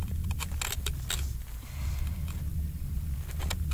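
Steady low wind rumble buffeting the microphone, with a handful of short sharp clicks and crunches from hands working an ice-fishing tip-up in the snow, several in the first second and a couple near the end.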